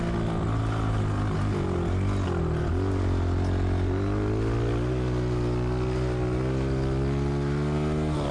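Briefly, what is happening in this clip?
Honda CRF125F's single-cylinder four-stroke engine under hard throttle.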